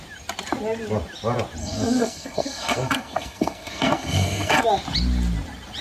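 Low, indistinct voices and a few sharp knocks, then a short, deep moo from a cow near the end.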